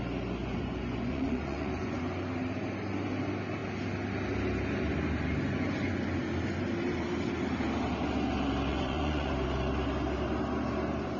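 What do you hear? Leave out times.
Diesel engine of a heavy tanker truck labouring up a dirt-road rise.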